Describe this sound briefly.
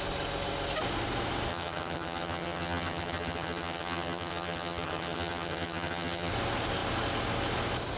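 Heavy diesel engine running steadily, its note shifting a couple of times, with a few sharp metal clinks of the steel recovery rigging being handled.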